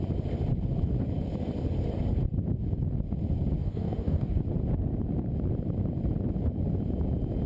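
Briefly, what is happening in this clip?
Boeing Vertol 107-II tandem-rotor helicopter, heard from on board: a loud, steady engine and rotor noise while it hovers over the river filling the Bambi bucket.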